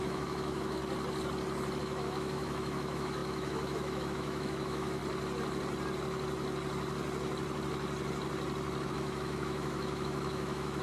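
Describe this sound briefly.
Tour boat's engine running steadily under way, a constant low hum with a few held tones.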